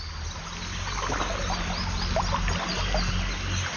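Creek water running and trickling, a steady rushing with many small bubbling gurgles.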